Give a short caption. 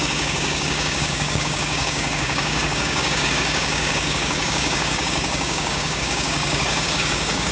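Home-built bandsaw mill running as its blade rips a slab of hard jowar (Siamese cassia) wood.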